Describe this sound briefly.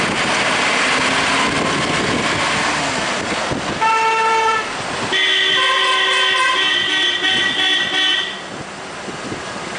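Street traffic noise.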